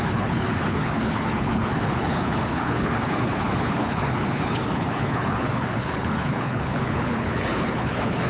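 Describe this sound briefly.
Steady outdoor background noise: a continuous low rumble and hum with no distinct events.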